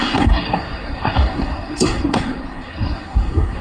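2015 Topps Tribute baseball cards being shuffled and flicked through by hand: a few sharp clicks and snaps of card stock, loudest as a close pair about two seconds in.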